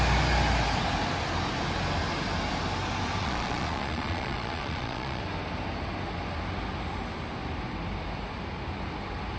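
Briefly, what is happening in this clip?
Single-deck city bus running at a standstill.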